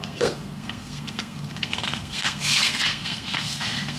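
Paper being handled: rustling with a few sharp crackles, the loudest about half a second in and a cluster a little past halfway, as a paper card is taken out and opened.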